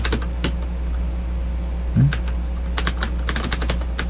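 Computer keyboard typing, clicking out keystrokes in quick runs with short pauses between them, over a steady low hum.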